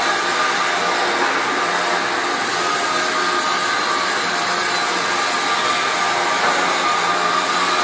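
Kemppi FastMig pulsed MIG welding arc burning steadily, a continuous even hiss with no breaks.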